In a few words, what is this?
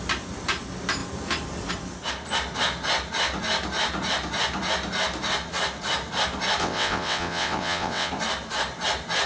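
blacksmith hammer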